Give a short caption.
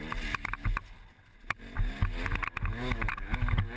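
KTM 250 EXC dirt bike engine revving up and down as it is ridden over rough off-road ground, with heavy wind rumble and many sharp knocks on a helmet-mounted camera's microphone.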